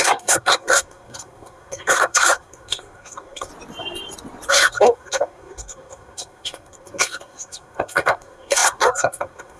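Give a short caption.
People eating dahi puri by hand in a race: crisp puri shells crunching and being chewed in quick, irregular bursts.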